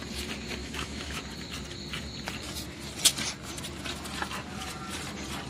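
Stray dogs chewing and crunching food on concrete, with faint irregular clicks and taps from jaws and claws, and one sharper click about halfway through.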